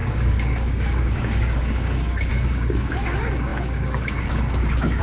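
Steady low drone of a fishing boat's engine and hydraulic pot hauler as a crab pot line is hauled in, with water washing along the hull and a few small knocks.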